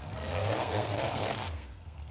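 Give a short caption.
Monster truck's supercharged alcohol-fuelled engine revving hard in repeated run-ups, the pitch rising and falling.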